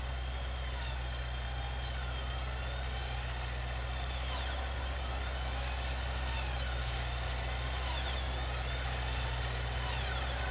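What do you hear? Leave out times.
Hyundai Galloper SUV's engine running steadily at low revs, a low rumble as it crawls through deep snow.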